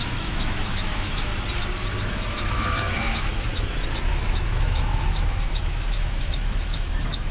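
Mercedes-Benz OH 1526 bus's diesel engine running at low speed, heard from inside the cabin with steady rain and road noise. A regular light ticking, about two and a half a second, runs through it.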